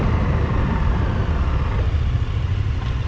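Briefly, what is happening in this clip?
KTM 1290 Super Adventure's V-twin engine running on the move, its pitch rising and falling as the rider rolls on and off the throttle, over a steady rush of noise.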